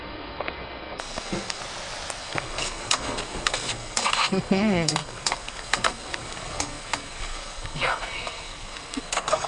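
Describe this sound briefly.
Butter sizzling as it browns in a stainless steel saucepan on a camp stove, stirred with a slotted spatula that clicks and scrapes against the pan again and again.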